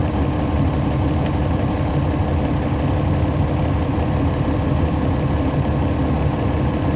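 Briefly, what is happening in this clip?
Cummins ISL9 inline-six diesel engine of a 2011 NABI 416.15 transit bus, heard from inside the bus, running at a steady, unchanging pitch.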